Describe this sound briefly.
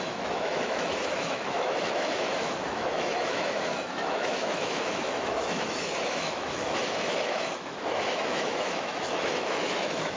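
Wisconsin Southern freight train of loaded flatcars passing close by: a steady, loud rumble of steel wheels on rail, with repeated clacks over the rail joints. A few brief high wheel squeals come through along the way.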